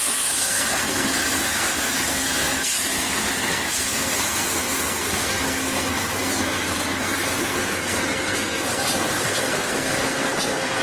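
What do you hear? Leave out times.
VIA Rail P42 Genesis diesel locomotive and its LRC passenger cars rolling slowly past on approach tracks. The engine runs steadily while the wheels squeal and click over the rails and switches.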